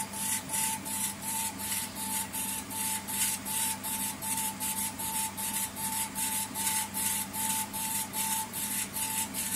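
K40 CO2 laser engraver raster-engraving: the stepper-driven laser head moving back and forth gives a pulsing whine about two to three times a second, over a steady low hum.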